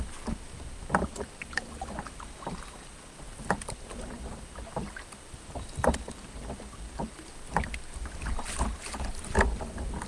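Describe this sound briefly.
Kayak paddle strokes splashing and dripping in the water at irregular intervals, a couple of them louder, over a low rumble of wind on the microphone.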